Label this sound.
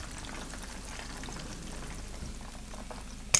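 frying oil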